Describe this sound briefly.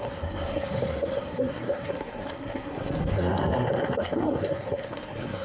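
Scuba diver breathing through a regulator underwater.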